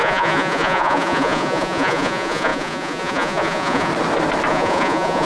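Steady rushing background noise with scattered clicks and crackles, and faint muffled voices briefly about half a second in.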